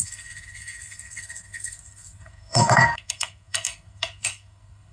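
Salt trickling faintly from a plastic measuring cup onto diced pork in a steel bowl, then a short clatter of kitchen utensils about halfway through, followed by a few light clicks as spice is tapped from a small jar into a measuring spoon.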